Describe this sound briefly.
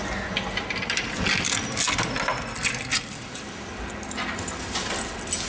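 Keys jangling and a series of sharp metal clicks and clacks as the barred grille gate of a flat is unlocked and opened.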